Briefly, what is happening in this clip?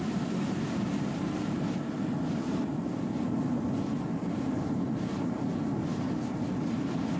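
A blower-fed waste-oil burner firing into a steel-drum furnace: the flame and the air blower make a loud, steady roar.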